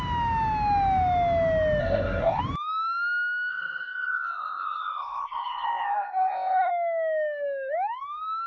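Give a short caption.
Siren in a slow wail.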